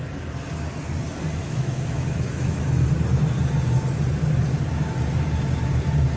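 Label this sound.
vehicle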